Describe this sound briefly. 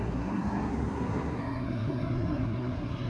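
New Flyer Xcelsior city bus rumbling at a stop.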